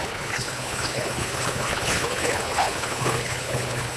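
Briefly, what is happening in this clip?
Water rushing and lapping along a dam's concrete piers, an even hiss, with a steady low hum underneath.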